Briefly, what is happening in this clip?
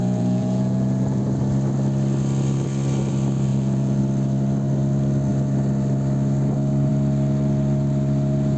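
Outboard motor of an inflatable fishing boat running under way.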